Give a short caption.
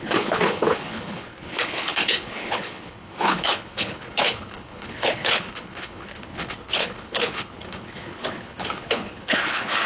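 Computer keyboard keys tapped in irregular single strokes and short clusters, with pauses between them.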